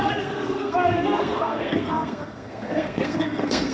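Players' voices calling out across an outdoor netted cricket court, with one sharp knock near the end.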